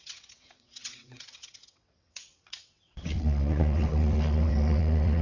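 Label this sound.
fogging truck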